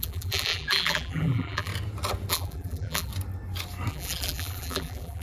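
Metal hand tools clicking and clinking against the transmission's neutral safety switch and its nut: a few sharp clicks about half a second in, then lighter scattered taps, over a steady low hum.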